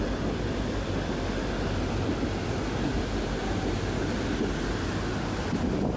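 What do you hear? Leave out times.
Steady rushing roar of Dudhsagar waterfall's falling water and spray, with wind on the phone's microphone, over the low rumble of a passing train.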